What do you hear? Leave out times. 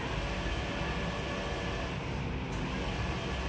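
Large-format banner printer running: a steady mechanical hum.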